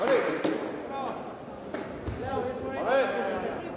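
Voices calling out in a large sports hall, with two louder shouts about a third of a second in and a second near three seconds in. A few sharp knocks or claps fall in between.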